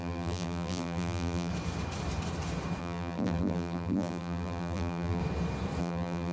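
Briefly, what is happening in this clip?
A few short knocks of a ceramic serving dish being lifted and set down on a table.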